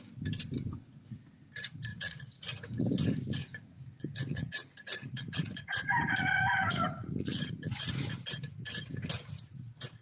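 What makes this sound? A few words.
rooster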